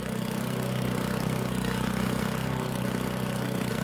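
3-horsepower Tecumseh small gas engine, taken from a lawn edger, running steadily at an even speed.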